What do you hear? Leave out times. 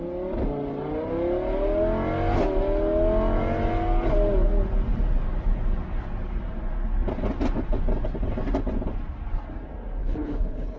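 Lamborghini Huracan LP610-4's 5.2-litre V10 through a Fi Exhaust valvetronic cat-back, accelerating through upshifts.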